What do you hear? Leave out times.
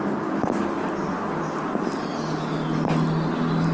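Four short, sharp taps.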